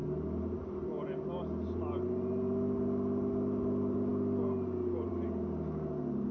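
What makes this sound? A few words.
car engine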